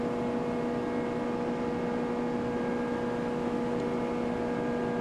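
Steady machinery hum from a ship, two strong low tones with fainter higher ones over an even rushing noise.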